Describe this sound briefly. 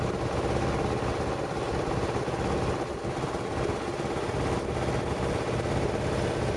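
A boat's engine running steadily.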